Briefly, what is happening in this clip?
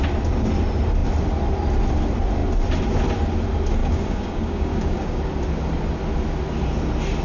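Cabin of a Gillig Advantage low-floor transit bus under way: a steady low rumble of engine and road, with bursts of rattling and clatter from the body.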